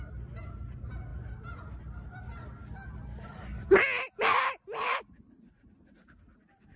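A flock of geese honking: many faint calls over a low rumble at first, then three loud, close honks about three and a half seconds in.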